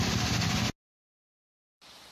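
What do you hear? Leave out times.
Heavy rain falling steadily on mango trees, an even hiss.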